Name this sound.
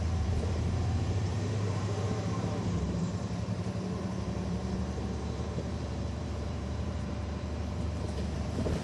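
bus engine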